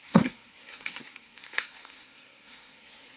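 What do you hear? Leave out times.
Dry bamboo-shoot husk crackling and tearing as a wild bamboo shoot is handled and peeled, with rustling in dry leaf litter.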